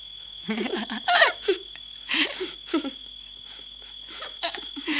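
Several short bursts of soft giggling from a woman and a boy, over a steady high cricket trill.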